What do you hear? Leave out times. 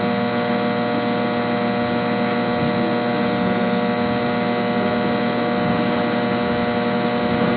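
Steady electrical hum from switchgear and equipment cabinets, made of several constant tones with a thin high whine above them.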